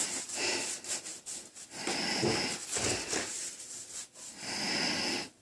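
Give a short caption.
Rustling and rubbing as a coiled bundle of paracord is handled and turned over in the hands.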